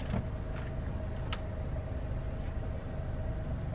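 Road noise inside a moving car's cabin: a steady low rumble with a faint steady hum, and a few light clicks in the first two seconds.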